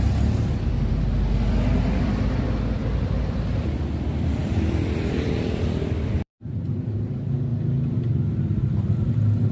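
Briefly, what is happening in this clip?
Road traffic: cars and motorcycles passing, a steady rumble of engines and tyres.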